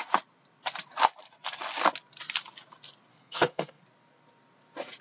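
Plastic wrap on a sealed trading-card pack crinkling and crackling in short irregular bursts as it is torn off, with one sharp knock a little past the middle.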